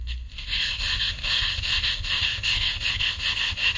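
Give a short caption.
A VG10-core santoku's steel being ground on a coarse 180-grit whetstone.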